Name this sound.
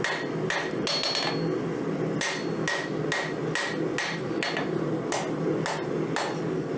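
hammer on anvil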